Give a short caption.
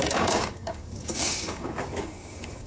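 A metal muffin tin and a freezer drawer being handled.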